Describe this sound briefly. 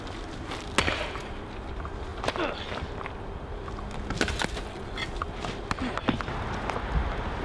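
Axe chopping and splitting wooden logs.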